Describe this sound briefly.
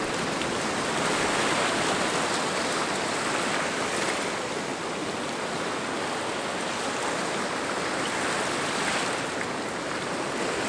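Small waves washing in over a rocky, pebbly shore.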